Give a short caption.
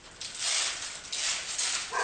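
Dog whining.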